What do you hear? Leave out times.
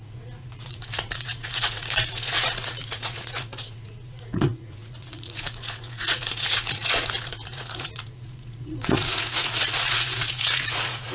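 Foil trading-card pack wrappers crinkling and tearing open, with cards being shuffled and handled in irregular bursts and a few sharp knocks against the table. A steady low hum runs underneath.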